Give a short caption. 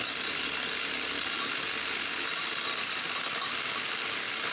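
Electric drill spinning a wooden dowel as a makeshift lathe while a chisel is held against the turning wood: a steady motor whine under the rough, uneven scraping of the blade cutting the wood, with frequent irregular knocks.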